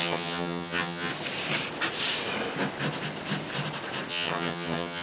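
Pencil scratching on drawing paper in a series of short, faint sketching strokes.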